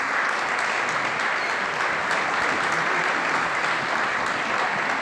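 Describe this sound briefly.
Audience applauding.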